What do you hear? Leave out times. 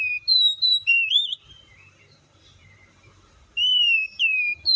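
Oriental magpie-robin singing.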